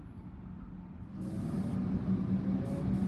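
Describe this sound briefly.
Melbourne Metro electric suburban train at a station platform, giving a steady low hum.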